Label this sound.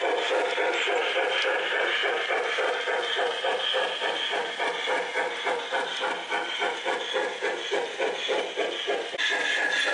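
model locomotive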